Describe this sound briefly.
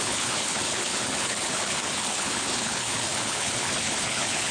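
Steady rush of water spilling over small limestone cascades of the Nartuby river into a pool.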